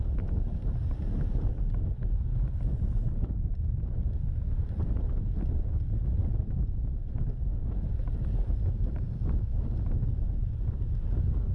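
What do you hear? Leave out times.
Wind buffeting a camera microphone on a moving road bike: a loud, steady low rumble.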